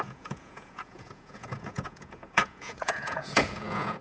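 Small hand-tool clicks and taps on the plastic dash trim of a Ford F-150 as its 7 mm screws are taken out and the top center-stack panel is worked loose. A stretch of plastic scraping comes about three seconds in, and two sharp snaps come near the end.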